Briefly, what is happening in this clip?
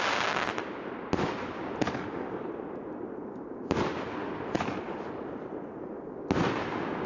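A firework cake (battery) firing its shots one after another.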